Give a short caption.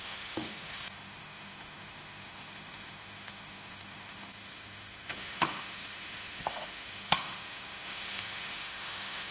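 Food frying in hot oil in a pan with a steady sizzle, and a spoon clicking and scraping against the pan now and then while stirring.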